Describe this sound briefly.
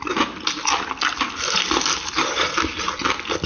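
People biting into and chewing crispy deep-fried chicken coated in a perilla-leaf batter: a steady run of irregular crisp crunches mixed with wet chewing and smacking.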